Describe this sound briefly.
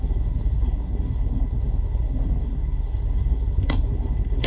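A steady, loud low rumble runs throughout, with a few brief faint clicks.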